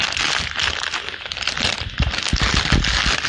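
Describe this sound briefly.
A clear plastic bag of metal toilet-seat fixings crinkling and rustling as it is handled and opened by hand.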